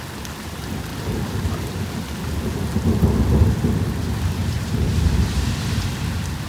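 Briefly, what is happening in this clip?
Thunderstorm: steady rain falls throughout while thunder rumbles low.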